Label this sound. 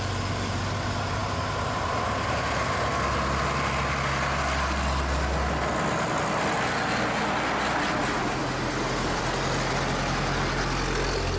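truck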